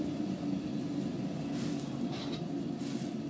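Steady low rumble of a commercial gas wok burner running on full under a wok of boiling water, with a couple of brief higher noises about two and three seconds in.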